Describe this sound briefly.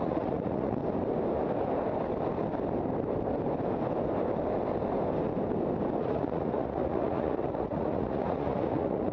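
Steady wind rush on a helmet-mounted action camera's microphone while skiing downhill, an even low rushing noise throughout.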